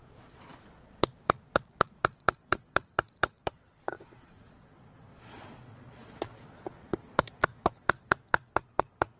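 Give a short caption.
Wooden mallet striking the spine of a LionSTEEL knife to baton it through a small wooden round.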